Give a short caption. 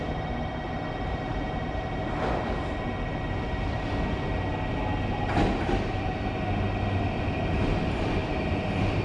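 Electric commuter train pulling into a station platform.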